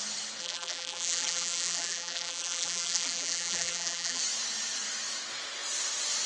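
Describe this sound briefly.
A tobacco blending bin and its chain-and-sprocket drive running.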